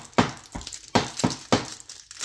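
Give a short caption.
Plastic wrapper of a Topps Chrome trading-card pack being torn open and crumpled.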